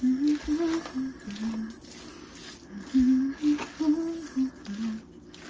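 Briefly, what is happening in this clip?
A woman humming a tune to herself in about five short phrases with pauses between them, over faint clicks and scrapes of a spatula stirring salad in a plastic container.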